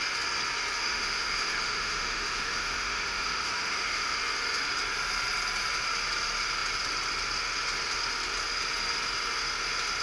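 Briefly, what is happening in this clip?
Yanmar tractor running steadily at road speed, heard from inside its cab: an even engine and drivetrain drone with a steady high-pitched whine over it.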